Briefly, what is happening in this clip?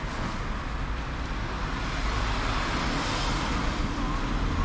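Outdoor street ambience of passing road traffic.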